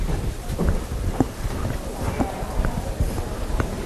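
Footsteps on a hardwood floor, about two steps a second.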